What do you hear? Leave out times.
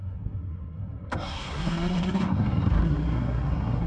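A few light clicks at the controls.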